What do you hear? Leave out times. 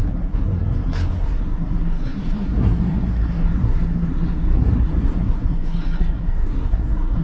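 Hino Poncho small bus running along a street, heard from the front of the cabin: steady diesel engine and road noise with scattered rattles and knocks from the body and fittings.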